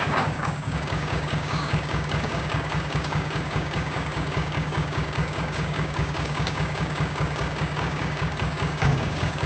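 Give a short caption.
Truck's diesel engine idling with a steady low pulsing hum. A few heavy thuds sound over it as oil palm fruit bunches are pitched into the steel truck bed.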